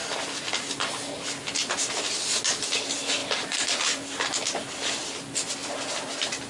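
A sheet of paper being folded and creased by hand into a paper airplane: scattered crinkles and rustles, with a faint steady hum underneath.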